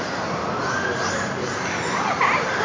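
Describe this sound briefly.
Several electric 1:10 RC off-road buggies racing: motors whining, pitch climbing with each acceleration and falling away into the corners, again and again, over a steady hiss of tyres on the carpet track. Sharp knocks a few times from landings or hits.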